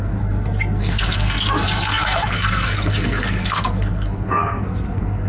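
Cornflour-and-water slurry poured from a bowl into a kadhai, a splashing pour that begins about a second in and stops about three seconds later.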